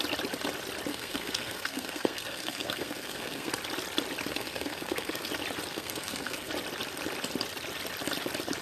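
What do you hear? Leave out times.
Small shallow stream babbling steadily, a dense patter of tiny splashes and trickles over an even rush of water.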